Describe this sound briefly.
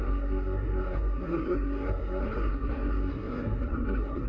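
Mitsubishi Lancer Evolution X race car's turbocharged four-cylinder engine at racing speed, heard from inside the stripped cockpit over steady road and wind noise. The engine note climbs in pitch several times as it accelerates out of corners.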